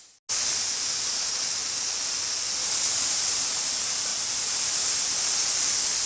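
Mutton seekh kebabs sizzling in oil on a hot tawa, a steady bright hiss. It fades out into a brief silence just under half a second in, then starts again and runs steadily.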